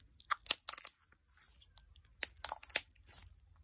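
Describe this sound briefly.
Clear pink jelly slime squeezed between the fingers, folded and stretched, making irregular bursts of crisp clicks and crackles.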